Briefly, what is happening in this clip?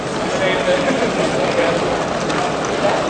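Steady hubbub of indistinct voices from a crowd of spectators in a large hall, with no single clear talker.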